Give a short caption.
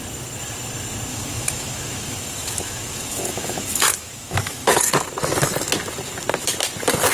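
Plastic tackle box being opened and rummaged through.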